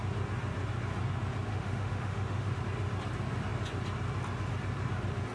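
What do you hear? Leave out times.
Fire engines' engines running steadily with a low rumble, over street noise.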